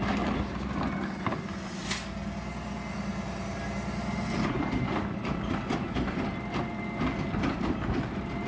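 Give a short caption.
Labrie Minimax side-loader garbage truck engine running steadily, with scattered metal clanks.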